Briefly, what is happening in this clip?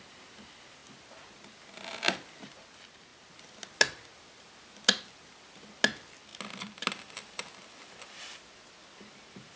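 Hand-tool work on a wooden chair joint: a steel chisel blade tapping and scraping in the gap, with tools picked up and set down. Scattered sharp clicks and short scrapes.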